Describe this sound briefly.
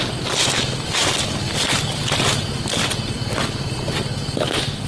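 Footsteps crunching on dry leaf litter over a dirt path, a person walking away at an even pace.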